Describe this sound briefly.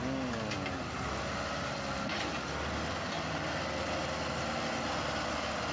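Kubota M6040SU tractor's four-cylinder, 60 hp diesel engine running steadily under load as it pushes soil with its blade.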